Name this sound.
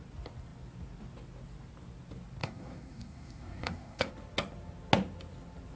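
laptop cover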